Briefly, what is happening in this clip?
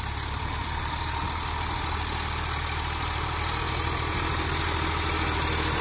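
Sonalika tractor's diesel engine running under load in churned mud, with a backhoe loader's engine running alongside.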